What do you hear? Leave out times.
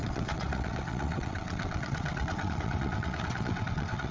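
Two-wheel walk-behind tractor's single-cylinder diesel engine running steadily under load while it pulls a plow through dry soil. A few sharp knocks stand out over the engine.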